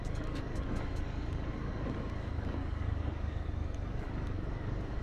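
Motorcycle riding along a rough road, its engine and road noise a steady low rumble.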